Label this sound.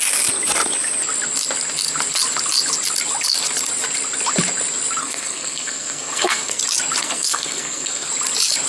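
plant fibre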